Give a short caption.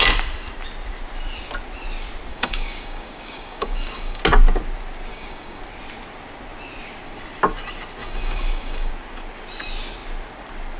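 Scattered knocks and clicks of lumber and tools being handled during shed roof framing, over a steady high insect drone.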